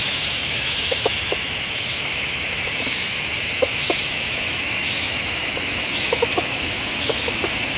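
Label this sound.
chicken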